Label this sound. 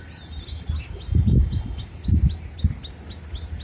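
bird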